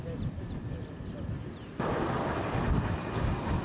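Toyota FJ Cruiser's engine running as it drives slowly across grass, a low rumble with a few faint bird chirps over it. About halfway through, the sound jumps suddenly to a louder, rushing noise with the vehicle heard close by.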